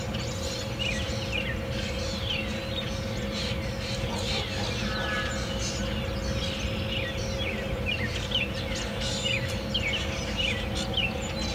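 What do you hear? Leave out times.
Mixed wild birds calling, with many short, quick chirps overlapping throughout, over a steady low hum.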